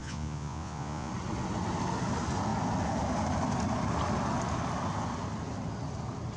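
A road vehicle driving past, its engine and tyre noise swelling to a peak about halfway through and then fading.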